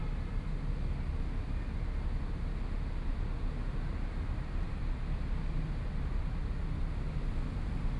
Regent Taipei, Taipei City - in the Plaza
in the Plaza, Environmental sounds, Traffic Sound, Motorcycle Sound, Pedestrians on the road, Binaural recordings, Zoom H4n+ Soundman OKM II
Zhongshan District, 晶華酒店